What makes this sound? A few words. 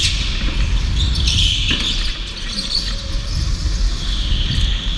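kart tyres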